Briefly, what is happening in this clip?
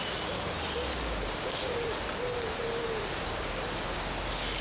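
A bird calling with low, soft hooting notes in several short phrases of a few notes each, over scattered light clicks and rustles.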